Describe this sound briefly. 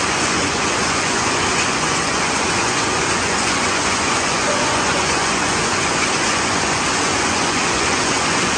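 Steady, unbroken rush of water: heavy rain pouring down, mixed with water from a garden hose splashing over a person and onto a concrete floor.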